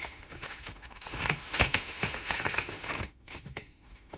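Paper banknotes and paper cash envelopes rustling and crinkling as dollar bills are handled and slipped into an envelope, with a busy run of crackles loudest about two seconds in and only a few light rustles in the last second or so.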